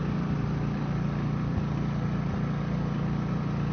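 Ride-on lawn mower engine running at a steady speed, a continuous low hum with no revving.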